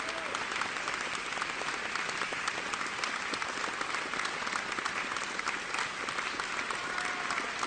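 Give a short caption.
Concert-hall audience applauding steadily, with a few voices calling out here and there.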